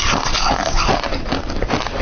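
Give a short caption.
Close-miked biting and chewing of crunchy frozen ice, with crisp crunches in quick, dense succession.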